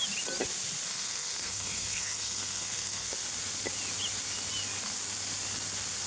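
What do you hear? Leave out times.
Chopped onion, green chilli and tomato sizzling steadily in hot oil in an aluminium kadhai, stirred with a slotted metal spatula that scrapes and knocks against the pan a few times.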